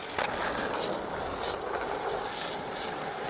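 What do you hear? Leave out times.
Skateboard wheels rolling over rough asphalt, with several sharp clacks of the board popping and landing tricks.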